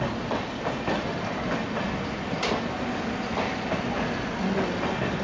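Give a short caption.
A passenger train of LHB coaches rolls past slowly as it departs, its wheels clicking over rail joints over a steady rumble.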